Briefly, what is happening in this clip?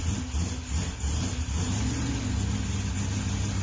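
A freshly rebuilt 540 cubic-inch big-block Chevy V8 in a 1969 Nova fires on its first start and runs at a fast idle.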